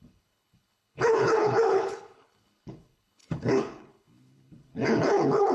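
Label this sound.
dog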